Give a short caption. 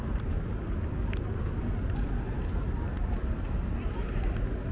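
Busy city street ambience: a steady low rumble of traffic with the murmur of passers-by talking.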